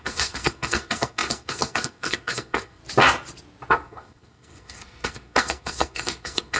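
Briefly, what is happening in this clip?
Tarot deck being shuffled overhand: a quick run of soft card slaps.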